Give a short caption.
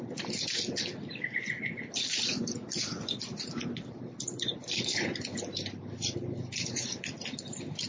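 Small songbirds chirping around a backyard bird feeder: a steady scatter of short, high chirps and chip notes.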